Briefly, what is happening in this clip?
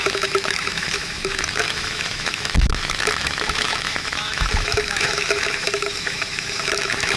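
Fire hose nozzle spraying water in a steady loud rush.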